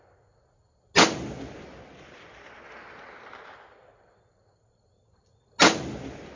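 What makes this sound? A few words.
rifle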